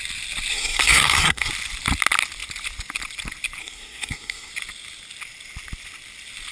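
Water splashing and spraying close to the camera, with a swelling rush of spray about a second in, a sharp knock just after, and another splash about a second later.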